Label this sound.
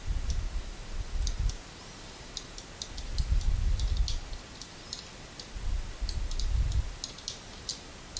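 mouse clicks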